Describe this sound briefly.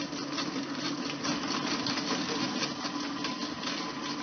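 Clicks and knocks of a plastic drum being handled, its screw lid fitted and the drum set into a small electric tumbling machine.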